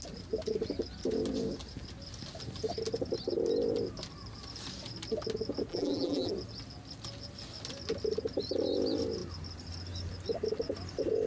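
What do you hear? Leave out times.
Domestic pigeons cooing: a quick run of rising-and-falling coo notes.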